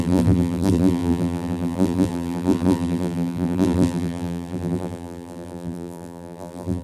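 A passing express train's coach wheels clicking over rail joints in quick pairs over a steady rumble. The sound fades from about four and a half seconds in as the last car goes by and the train runs away.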